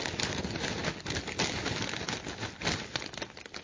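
Hard twist pretzels rattling and clicking against each other while a plastic snack bag crinkles, a dense, steady patter of small crackles.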